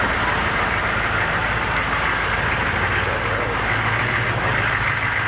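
A Humvee's engine running as the truck rolls slowly past, a steady low engine note that grows a little stronger about halfway through.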